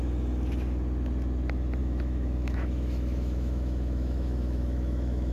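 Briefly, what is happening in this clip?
Engine running steadily at one constant speed, a low hum that never changes, with a few faint clicks over it.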